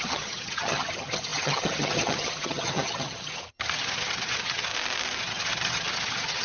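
Pool water lapping and splashing in quick small drips and slaps. After a break about three and a half seconds in, it gives way to a steady hiss of rain falling on the pond's surface.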